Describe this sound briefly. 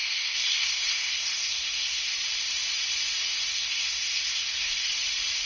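Trigger-operated, air-powered vacuum bleeder hissing steadily while it sucks old clutch fluid out through the open bleed nipple of the clutch slave cylinder.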